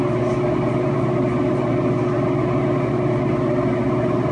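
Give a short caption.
Steady mechanical hum holding one constant pitch, with a few faint brief clicks.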